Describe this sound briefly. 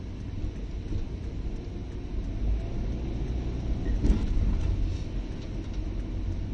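Steady low rumble of a car's engine and tyres on the road, heard from inside the cabin while driving.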